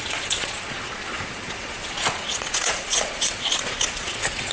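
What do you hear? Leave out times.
Fennec fox chewing and crunching its food: quiet, irregular crunches and clicks.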